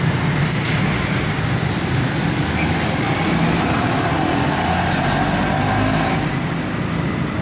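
Steady low rumble of road traffic, with a louder hiss from about three seconds in that stops just after six seconds.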